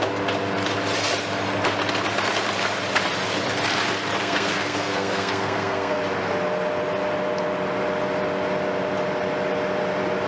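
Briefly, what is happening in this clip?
Hitachi KMC 520 BTV long-reach demolition excavator's diesel engine and hydraulics running steadily with a constant hum.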